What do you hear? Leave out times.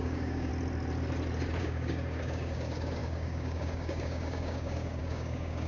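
Farmtrac Atom 26 mini tractor's Mitsubishi diesel engine running steadily at constant speed.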